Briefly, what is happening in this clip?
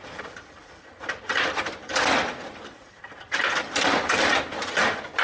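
Stiga Play Off table hockey game in play: irregular sharp clicks and short bursts of clattering as the metal control rods are pushed, pulled and spun and the plastic players strike the puck.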